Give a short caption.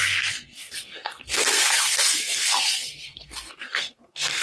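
White diffuser cloth of a Godox octagon softbox rustling and crinkling in irregular bursts as gloved hands unfold it and smooth it out flat.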